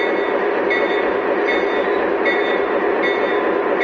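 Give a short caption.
Lionel Legacy ALCO PA model diesel's onboard sound system playing the prime mover running as the units pull away, with the model's wheels on the track.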